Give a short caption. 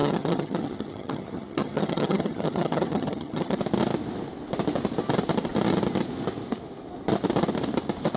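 Professional aerial fireworks display.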